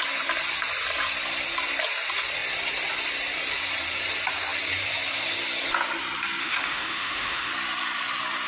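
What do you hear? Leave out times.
Steady hiss of food cooking in a pan, with a few light clicks of utensils scattered through.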